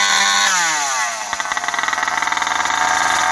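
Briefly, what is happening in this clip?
Turbocharged Husqvarna 394XP two-stroke chainsaw with an expansion-chamber exhaust, revved without cutting.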